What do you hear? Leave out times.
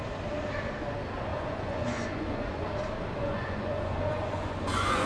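Steady rumble of a moving vehicle with a faint steady hum.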